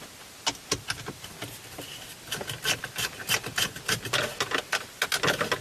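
Screwdriver driving screws to fasten a metal bracket into a car dashboard: a few scattered light clicks, then a quick irregular run of small clicks and scrapes from about halfway through.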